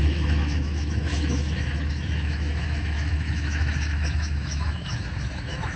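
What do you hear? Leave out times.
Outdoor rice-field ambience: faint insect and bird chirping over a steady low rumble.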